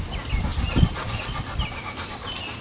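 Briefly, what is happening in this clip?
Dog panting.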